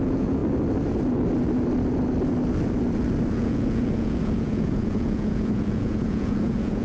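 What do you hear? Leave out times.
Kawasaki ZX12R's inline-four engine running at road speed under a heavy rush of wind over the microphone.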